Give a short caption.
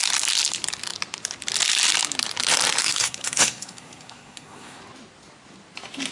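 Plastic packaging crinkling and rustling as packaged snacks and stock-pack pouches are handled, in a series of short bursts with pauses between.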